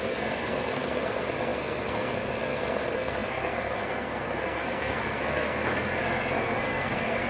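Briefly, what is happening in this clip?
Kubota B2441 compact tractor's three-cylinder diesel engine and the fan of the blower sprayer it drives, running steadily while spraying, heard up close.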